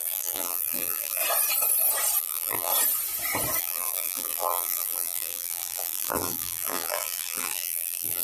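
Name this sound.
frying pan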